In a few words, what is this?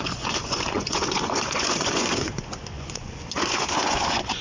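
plastic bag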